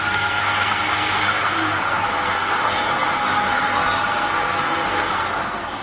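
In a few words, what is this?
lathe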